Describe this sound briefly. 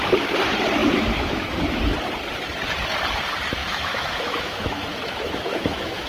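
Shallow water washing over the crest of a concrete dam, running down its sloping face and splashing into the stream channel below.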